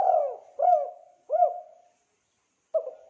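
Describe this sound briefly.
Spotted dove cooing.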